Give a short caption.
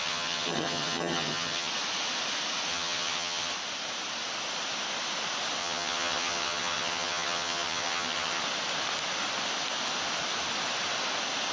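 Shallow stream rushing and rippling over stones in a steady wash of water noise.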